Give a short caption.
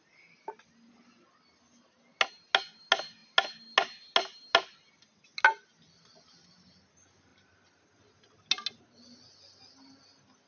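Sharp taps and knocks on a green bamboo pole.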